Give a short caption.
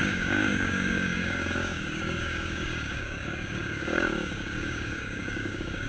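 Dirt bike engine running under a riding load, its pitch rising and falling with the throttle.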